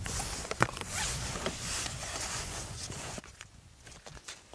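Close scraping and rustling handling noise with many sharp clicks, dropping off after about three and a half seconds to a few faint clicks.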